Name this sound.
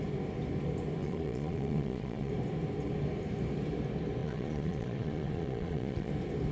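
containers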